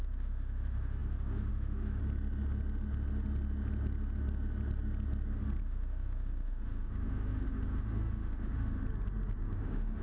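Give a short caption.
Slider XL hovercraft's engine and fan running steadily under way, heard from on board, the pitch shifting slightly now and then with the throttle.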